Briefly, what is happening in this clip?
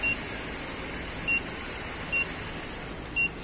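Automotive AC recovery and recharge machine: a series of short keypad beeps as its menu buttons are pressed to select vacuum.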